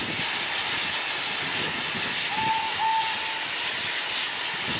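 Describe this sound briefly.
Steam locomotive No.85 Merlin, a GNR(I) three-cylinder compound 4-4-0, hissing steam steadily while standing at the platform.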